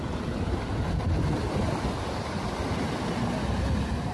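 Water rushing and splashing as a BMW saloon car drives through a flooded ford, its bow wave and tyre spray making a steady wash of noise. The sound breaks off for an instant near the end.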